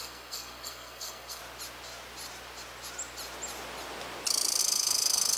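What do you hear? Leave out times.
American red squirrel calling.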